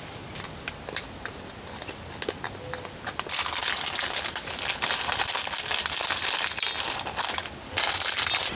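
Small clear plastic bag crinkling and rustling for about five seconds as crumbled topping is shaken and squeezed out of it onto a salad, after a few faint ticks. It stops suddenly near the end.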